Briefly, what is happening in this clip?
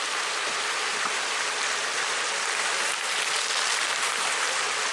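Water jets of a large public fountain spraying and splashing steadily into its basin.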